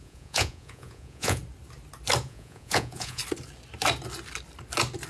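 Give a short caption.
Hands pressing and poking slime.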